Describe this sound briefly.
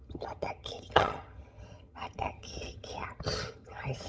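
A woman whispering soft baby-talk.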